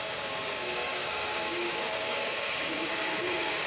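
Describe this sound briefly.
Steady machinery noise from the running pyrolysis unit: an even hiss over a low hum, unchanging throughout.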